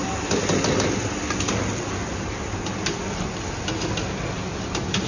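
Street food stall ambience: a steady low mechanical hum, with scattered sharp clicks and knocks of cooking utensils.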